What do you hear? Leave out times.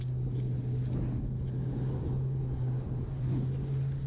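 Motorboat running at speed: a steady low engine drone with water spray and rushing noise, and a few sharp knocks of the hull through the chop. The sound starts just after a momentary drop-out.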